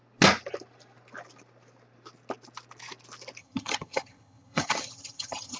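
Shrink-wrap being cut and pulled off a cardboard trading card box: plastic crinkling and rustling with scattered clicks, a sharp knock about half a second in and another just before five seconds.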